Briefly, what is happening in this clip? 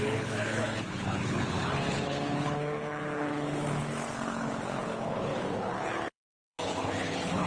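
A field of enduro race cars, old street sedans, lapping a paved oval. Several engines run at once, rising and falling in pitch as the cars pass.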